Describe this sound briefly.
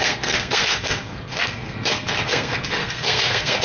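A big-layer speedcube being turned rapidly by hand: a dense run of quick plastic clicks and clacks as the layers turn, with a few short pauses.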